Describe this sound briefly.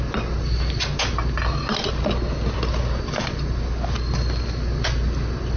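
Steel tongs and a metal ingot mold scraping and knocking against a concrete block as a freshly cast copper ingot is tipped out and handled.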